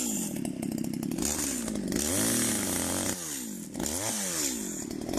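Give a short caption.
Two-stroke petrol chainsaw cutting through a dry fallen log, the engine revving up and dropping back again and again as the chain bites into the wood and eases off.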